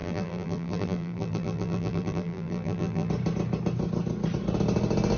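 Yamaha underbone motorcycle engine running at a steady fast idle, with an even pulsing note that grows slightly louder toward the end.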